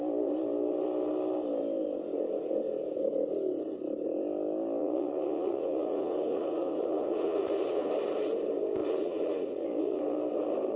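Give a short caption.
80cc dirt bike engine revving, its pitch climbing and dropping back again and again as the bike pulls away and runs through the gears on a dirt track, heard from on board.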